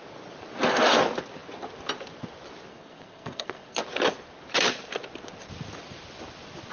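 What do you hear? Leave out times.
Tools being set down and dropped into a steel wheelbarrow tray.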